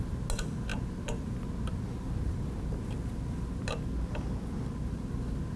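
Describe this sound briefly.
Scattered light metallic clicks and taps of an Allen wrench and a socket ratchet on the bolts of a tube door's mirror mount as the hardware is tightened, irregular rather than a steady ratchet rhythm.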